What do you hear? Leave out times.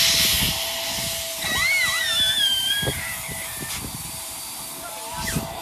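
Small electric balloon pump running steadily with a constant whine and hiss of air as it inflates a giant latex balloon.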